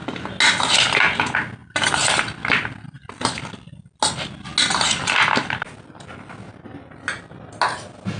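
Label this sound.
spoon and bowl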